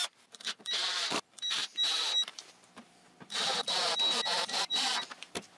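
Cordless drill/driver whining in several short bursts, starting and stopping, as it drills mounting holes and drives screws through a metal continuous hinge into a wooden frame. The last and longest burst runs about a second and a half.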